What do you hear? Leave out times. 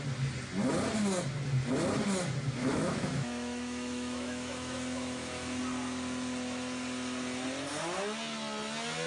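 Yamaha OX99-11's V12 engine, a detuned version of Yamaha's OX99 Formula 1 engine, revved in sharp blips, with spells of steady running in between.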